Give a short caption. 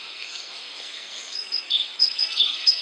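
Songbirds singing in repeated phrases of short, evenly spaced high chirps.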